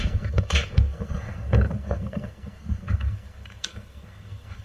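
Sharp scattered pops of paintball markers firing and paint hitting, the loudest in the first second, over a low wind rumble on the camera microphone.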